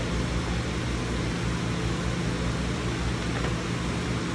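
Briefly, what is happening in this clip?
Steady low hum and hiss of a running fan or similar small motor.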